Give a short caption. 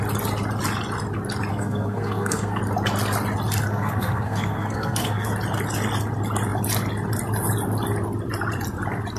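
Water lapping and dripping close by, with many small ticks and splashes, over a steady low hum.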